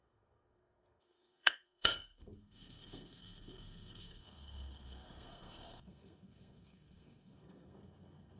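Two sharp clicks, then a yanagiba (sashimi knife) blade scraping back and forth on a whetstone in quick, rhythmic strokes. The strokes are loudest for a few seconds, then softer.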